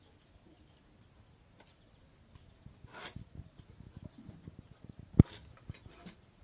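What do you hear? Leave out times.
Farmyard animals: chickens clucking among fast, high chirping.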